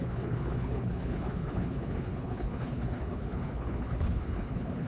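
Taiwan Railways train running with a steady low rumble, and a single sharp knock about four seconds in.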